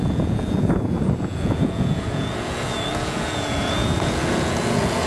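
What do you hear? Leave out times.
Small electric motor and propeller of a foam RC plane whining, its pitch rising and falling again and again as the throttle is worked.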